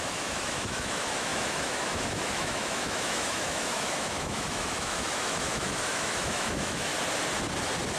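Rough 3 to 4 foot surf breaking on the beach in a steady loud wash, with strong wind buffeting the microphone.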